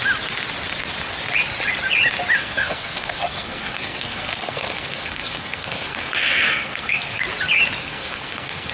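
Scattered bird chirps over quiet outdoor ambience, with a few light clicks and a brief scrape from a corkscrew being twisted into the cork of a wine bottle.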